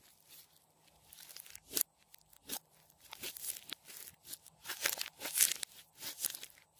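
Hands squeezing and kneading thick glossy slime mixed with floam beads: irregular crackles, clicks and sharp pops, sparse at first and coming thick and fast from about three seconds in.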